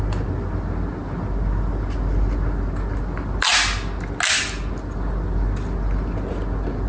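Plastic pop tube toy being pulled, its corrugated sections snapping open in two sharp pops a little under a second apart, about halfway through.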